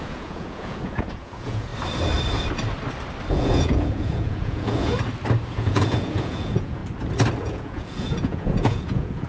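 Creaking, squealing and knocking of a 1974 Dufour 35 sailboat's hull and fittings as it works in heavy seas. Under it runs a steady rush of water and wind. Short squeals recur every couple of seconds among irregular knocks.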